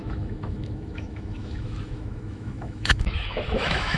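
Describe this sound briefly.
Water lapping against a boat hull under a steady low rumble.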